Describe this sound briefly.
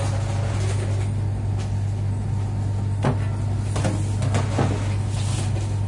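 Cashew kernels being pushed by hand through the filler hole of a square metal tin on a platform scale, giving a few light clinks and knocks against the tin.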